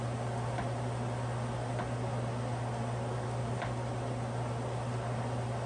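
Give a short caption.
Steady fan-like mechanical hum, with a few faint knife clicks on a cutting board while ginger is sliced.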